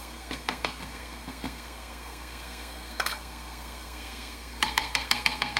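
A small spoon clicking and scraping against a small plastic cup as soap colorant is scraped out. Near the end comes a quick run of about nine taps, the spoon knocked against the rim of a plastic measuring pitcher to shake off the last of the color. A steady low hum runs underneath.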